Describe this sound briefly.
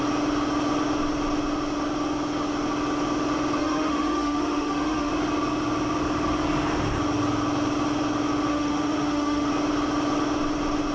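An engine or motor running steadily at one speed, an unchanging hum that holds throughout.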